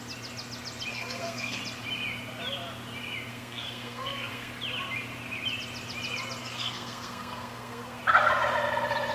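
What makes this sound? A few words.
wild turkey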